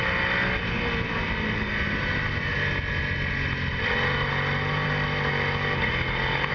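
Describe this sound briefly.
Onboard sound of a twin-cylinder race motorcycle at speed. The engine revs climb and drop again and again through gear changes and corners, under steady wind rush over the camera.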